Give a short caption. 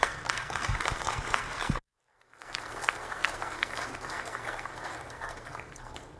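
Audience applauding with many hands clapping.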